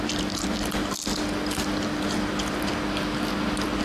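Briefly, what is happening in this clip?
Crisp papad being bitten and chewed with loud crunches.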